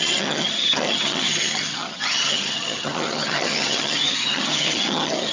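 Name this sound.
R/C truck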